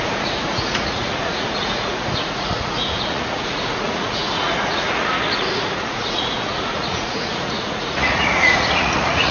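Outdoor ambience: a steady background of noise with short, scattered bird chirps. The background steps up a little louder about eight seconds in.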